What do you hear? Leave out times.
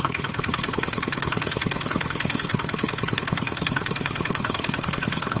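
Kubota walking tractor's single-cylinder diesel engine running steadily, with an even, rapid firing pulse.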